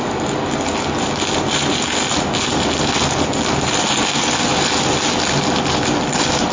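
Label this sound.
plastic bag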